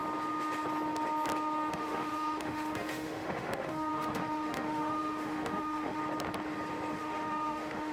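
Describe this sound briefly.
Indian Railways WAM-4 electric locomotive's air horn sounding in four long, nearly unbroken blasts, the train madly honking, over the rushing wind and wheel-on-rail noise of the passenger train running at about 100 km/h.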